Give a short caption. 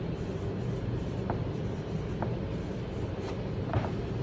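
Someone writing by hand: faint writing sounds with a few short, sharp taps.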